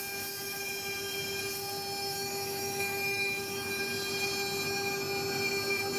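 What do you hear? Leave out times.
CNC router spindle running with a steady whine as the bit carves a wooden relief, cutting in passes a quarter millimetre apart.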